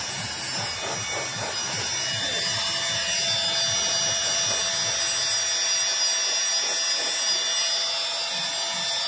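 INGCO electric paint spray gun running steadily, its motor giving a continuous whine with a hiss while spraying a first coat of colour paint. A further steady mid-pitched tone joins a little over one and a half seconds in.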